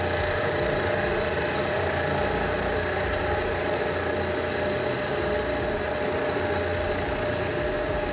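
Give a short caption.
Bench drill press running and boring a concealed-hinge cup hole into a cabinet door: a steady motor hum with the bit cutting wood.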